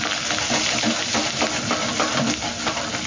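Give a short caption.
Green peppers frying in a hot pan, sizzling steadily with many small crackles.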